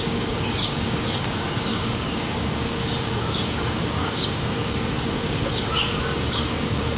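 Wild turkey poults peeping: about ten short, high, falling peeps at uneven intervals, over a steady low background hum.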